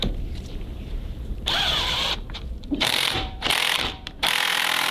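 Cordless impact wrench driving the bottom Allen bolt into a motorcycle fork leg, in three or four bursts, the last one the longest.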